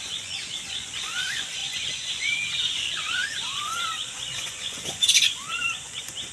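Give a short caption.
Birds chirping and calling: many short rising chirps.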